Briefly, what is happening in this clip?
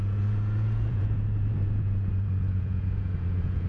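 Kawasaki Z900's inline-four engine running at a steady, low cruising note through an exhaust with the rear end can removed, leaving only the pre-muffler. The note holds even.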